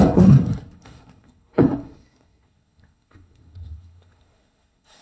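A hanging show sign falling onto a desk: two heavy thuds in quick succession, a third about two seconds in, then a faint bump near four seconds.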